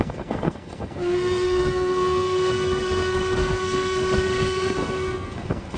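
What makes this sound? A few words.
steam whistle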